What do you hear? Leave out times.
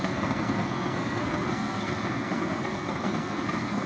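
Compact track loader engine running hard while its hydraulic Centerline HS-57 manhole cutter spins its drum into asphalt around a manhole: a steady, harsh machine din.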